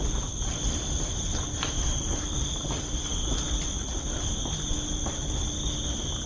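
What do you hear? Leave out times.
Insects trilling in a steady, high-pitched chorus of several even tones, over a low rumble, with a few faint clicks.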